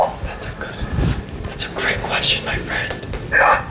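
A whisper amplified through a handheld megaphone, cut off just after the start, then a few short, quieter voice sounds, with one brief louder one a little past three and a half seconds.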